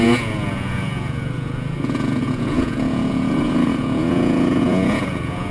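2005 Kawasaki KX125 single-cylinder two-stroke engine with an FMF shorty pipe, revving up and down as the bike is ridden. The revs rise sharply at the start, ease off, and climb again about four and a half seconds in.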